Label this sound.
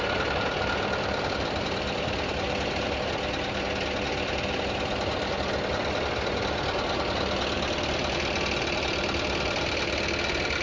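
truck engine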